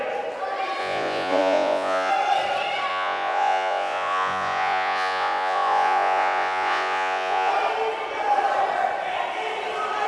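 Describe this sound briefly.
Several voices shouting over one another in a large hall, with a few dull thuds now and then.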